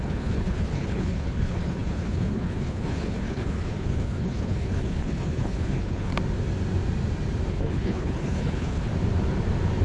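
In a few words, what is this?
ambient noise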